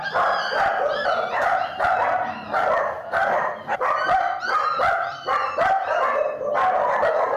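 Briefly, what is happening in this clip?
Many kennelled dogs barking at once, a loud, unbroken din of overlapping barks and yaps.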